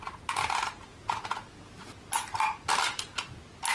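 Dymo Omega handheld embossing label maker being worked: irregular sharp plastic clicks, some single and some in quick runs, as its letter dial is turned and the handle squeezed to emboss the tape.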